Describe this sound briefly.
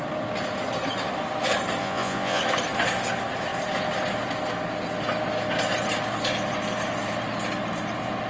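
John Deere 9520RX quad-track tractor running steadily under load while pulling a wide corn planter.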